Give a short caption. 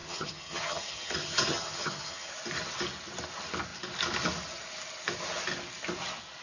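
Wooden spatula stirring lamb chops and dry ground spices in an aluminium pot, with irregular scrapes and knocks against the pot, while the meat sizzles in its oil as the spices fry.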